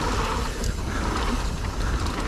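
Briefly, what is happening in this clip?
Mountain bike descending a rough enduro trail at speed: tyres rumbling over dirt, roots and rocks, with constant clattering knocks and rattles from the bike.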